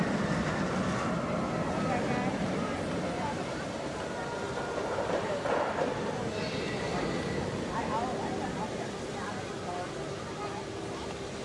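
Roller coaster train running along its track after passing close by, a steady rumble and clatter that slowly fades, with the voices of a crowd around it.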